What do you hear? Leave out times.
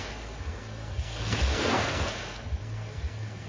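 Small waves breaking and washing up a sandy beach, three surges of hiss.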